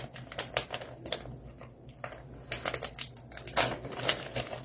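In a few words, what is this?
wrapping paper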